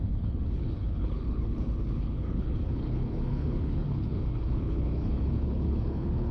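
Motorcycle riding along at steady speed, its engine running under heavy, steady wind rumble on the rider's microphone.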